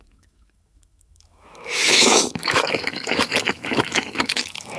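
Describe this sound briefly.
Close-miked eating of mala xiang guo.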